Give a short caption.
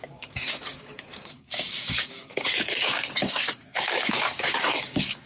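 Paper dollar bills being handled and shuffled: rustling and crinkling of paper money in several bursts with short pauses between them.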